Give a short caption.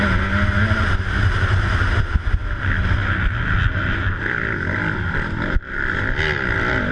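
A 250 four-stroke motocross bike's engine revving hard at race pace, its pitch climbing and falling over and over as the rider works the throttle and gears.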